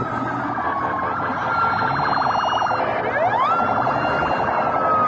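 Police car sirens, more than one at once: wailing tones that sweep up, hold and sink slowly, with a fast warbling stretch about two seconds in.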